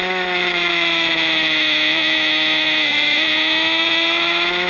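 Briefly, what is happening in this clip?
A 2007 Suzuki GSX-R 600's inline-four engine running at high revs, heard onboard the race bike. Its pitch rises and dips as the throttle is rolled and gears change, with wind rush over the bike.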